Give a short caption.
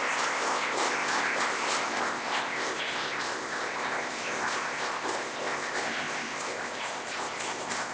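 Audience applauding steadily for a long stretch.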